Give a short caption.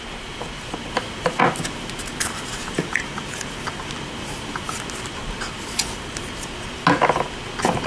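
Sharp plastic clicks and knocks from a Play-Doh ice cream playset as it is loaded and pressed and Play-Doh is squeezed out.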